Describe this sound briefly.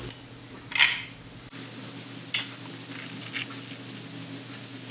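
A few short clicks and rustles from a hand working a computer mouse on a desk.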